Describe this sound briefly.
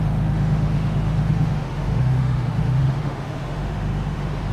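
Jeep Cherokee XJ engine pulling under load through a rushing river, its pitch rising and falling with the throttle, over a steady rush and splash of water around the wheels.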